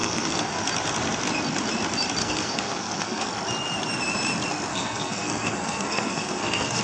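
Model Class 68 diesel locomotive and its coaches running along the layout's track: a faint, steady rattle with light clicking of wheels on the rails.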